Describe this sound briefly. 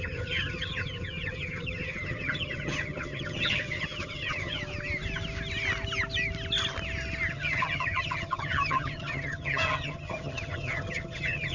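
A flock of young chickens cheeping and clucking continuously as they feed, many short high calls overlapping.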